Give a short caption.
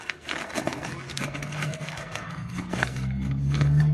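Plastic packet crinkling and rustling in short bursts as hands pick through it for a crimp terminal.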